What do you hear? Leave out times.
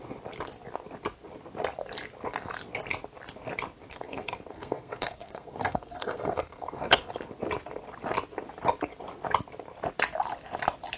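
Close-miked chewing of a hamburger-shaped gummy candy: a continuous run of small, irregular mouth clicks and smacks.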